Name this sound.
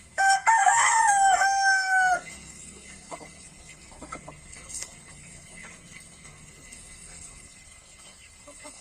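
rooster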